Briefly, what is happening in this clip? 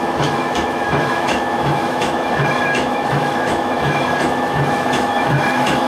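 Machinery of a traditional walnut-oil mill running steadily.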